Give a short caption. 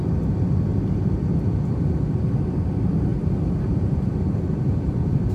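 Steady cabin noise inside an Airbus A319-131 in flight: the even, low-pitched rush of airflow and the hum of its IAE V2500 engines, heard from a window seat over the wing.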